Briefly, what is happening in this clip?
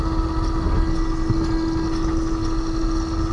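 Motorcycle engine running while riding, with wind rumble on the microphone.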